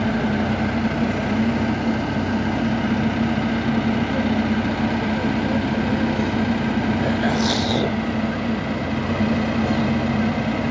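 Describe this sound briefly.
Engines of a combine harvester and a JCB backhoe loader running steadily, a constant low hum.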